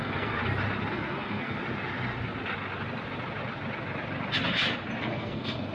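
REO 6x6 truck's engine running steadily at idle, a continuous low hum. About three-quarters of the way through, bamboo leaves and branches brush and scrape close by, briefly louder than the engine.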